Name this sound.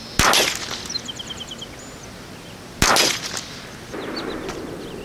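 rifle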